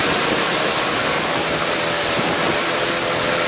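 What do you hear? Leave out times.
Motorised wooden river longboat running at speed: its engine's steady drone under loud rushing water and spray along the hull.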